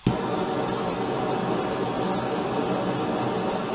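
Handheld gas torch lighting with a sharp pop about a quarter second in, then burning with a loud, steady hiss.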